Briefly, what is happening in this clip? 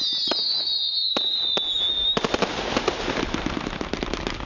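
Brothers Fireworks Airboss 500-gram combination Roman candle cake firing continuously, dense rapid pops and crackling bangs.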